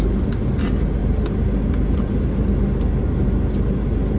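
Steady low hum of a parked car running, heard from inside the cabin, with a few light crinkles of a paper food wrapper being handled.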